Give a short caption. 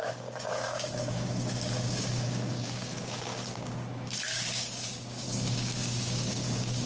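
Dry beans and rice pouring from one plastic cup into another, a rushing rattle in repeated pours broken by short pauses, with a few sharp clicks of grains or cups.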